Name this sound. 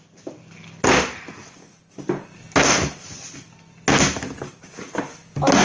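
plastic bottle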